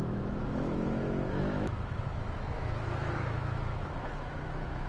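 Motorcycle engine running while riding, under wind and road noise. Its note climbs for about two seconds, then drops suddenly and runs steadier.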